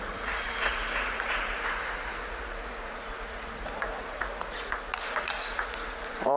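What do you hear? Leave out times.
Table tennis ball clicking sharply off the table and the players' rubber-faced paddles in quick exchanges.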